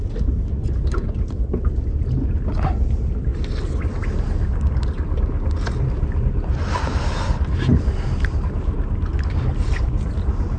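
Wind buffeting the microphone, heard as a steady low rumble, over open-sea ambience. Scattered small clicks and knocks run through it, and a brief hiss swells about seven seconds in.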